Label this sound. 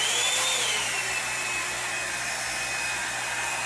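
hair dryer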